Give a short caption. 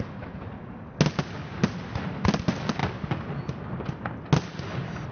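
Aerial firework shells bursting in rapid succession in a large fireworks display.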